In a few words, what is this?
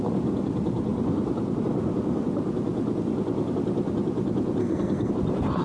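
boat engine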